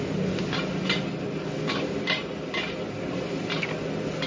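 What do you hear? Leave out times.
Metal ladle clanking and scraping against a steel wok as squid and vegetables are stir-fried, over a steady sizzle.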